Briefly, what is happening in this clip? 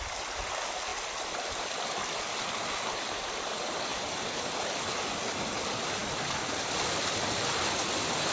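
Rain-fed wadi stream rushing over rock ledges and small cascades, a steady rush of water.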